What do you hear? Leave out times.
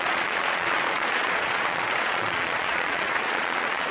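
Audience applauding.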